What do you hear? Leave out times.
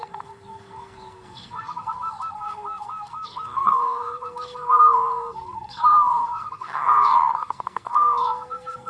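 Zebra doves (perkutut) calling.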